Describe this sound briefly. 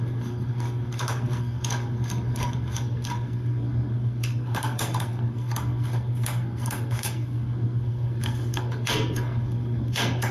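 Small screwdriver backing out the screws that hold a Honeywell zone valve's actuator head to the valve body.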